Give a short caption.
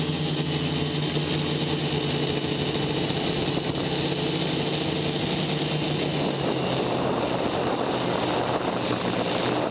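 TBS Discovery quadcopter's brushless motors and propellers buzzing steadily in flight, heard close up from the onboard camera.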